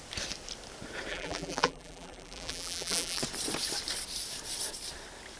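Irregular rustling and scraping with scattered clicks, and a dense, scratchy rustle through the middle and again briefly near the end: handling of a freshly landed bream.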